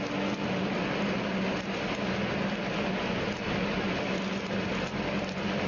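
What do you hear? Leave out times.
Angle grinder with its disc grinding steel.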